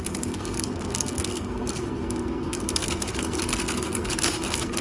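Crackling and light ticks of a seasoning sachet being shaken, its powder sprinkled into a pot of simmering pork broth, over a steady low hum.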